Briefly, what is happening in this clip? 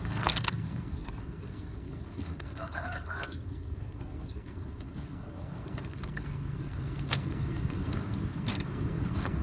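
Chickens clucking now and then over a low steady rumble, with scattered sharp clicks and taps from PVC pipe and rubber strips being handled.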